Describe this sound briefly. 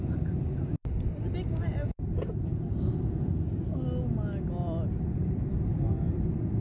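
Steady low rumble of an airliner cabin in flight, the jet engines and airflow heard from inside, broken off abruptly several times where short clips are cut together.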